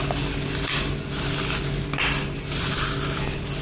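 A spoon working ground masala paste onto minced mutton in a steel bowl, with soft squishing and two sharp clinks against the bowl, about a second in and again just past two seconds.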